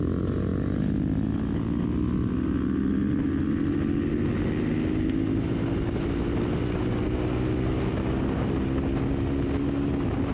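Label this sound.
motorcycle engine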